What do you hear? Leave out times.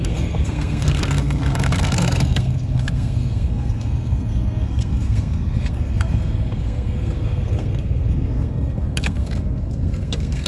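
Steady low rumble of a car interior, with scattered short rustles and clicks.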